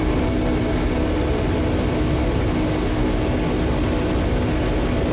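Steady drone of an aircraft's engines and rushing air heard inside the cockpit in flight: a constant hum of several tones under an even hiss.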